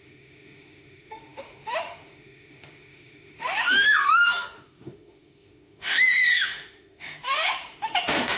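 A baby laughing and squealing in several bursts, starting about one and a half seconds in. A short noisy clatter comes near the end.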